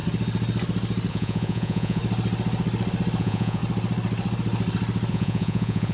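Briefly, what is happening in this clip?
KTM LC4 single-cylinder four-stroke motorcycle engine catching suddenly and running at a steady idle, now running again after being brought back to life.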